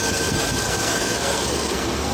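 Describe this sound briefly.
Audi engine idling with the air conditioning compressor running, a steady running noise, during a cooling check after the AC compressor and condenser were replaced and the refrigerant recharged.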